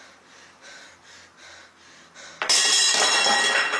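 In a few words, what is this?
dishes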